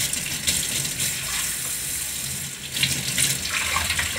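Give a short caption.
Kitchen faucet running into a stainless steel sink as hands rinse a denture under the stream.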